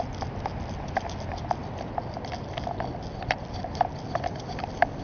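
Irregular light clicks and taps, two or three a second, from the camera rig and collar on a dog's back as the dog moves over grass, over a steady low rumble.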